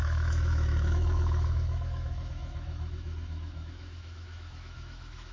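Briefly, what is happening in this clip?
Audi urquattro's turbocharged five-cylinder engine being started through its new Milltek exhaust.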